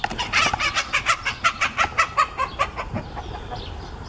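A chicken squawking in a quick run of loud, sharp calls, about five a second, that goes on for nearly three seconds and then trails off into a few fainter calls.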